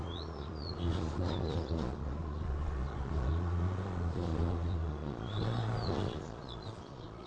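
Background noise: a steady low rumble with several knocks and a few short, high chirps.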